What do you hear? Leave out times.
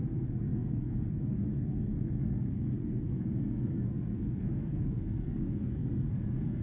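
Cabin noise of a Boeing 777-200ER in the climb out: a steady, loud low drone of its Rolls-Royce Trent 892 engines and the airflow over the fuselage, heard from a window seat by the wing.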